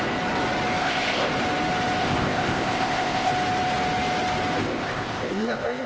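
Loud, steady rush of surging floodwater and surf pouring over buildings, with a thin steady high tone and voices underneath.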